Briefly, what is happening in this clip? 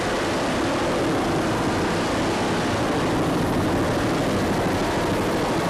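Loud, steady engine noise over a dense rushing hiss, unchanging throughout.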